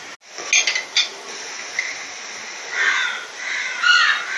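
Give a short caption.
Several short bird calls at irregular intervals, faint in the background.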